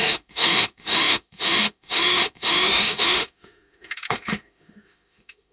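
Cordless drill run in six short trigger pulls, its motor whining up and falling back in pitch each time, as it drills the head off a rivet holding a diecast toy car's base. About four seconds in, a few sharp knocks.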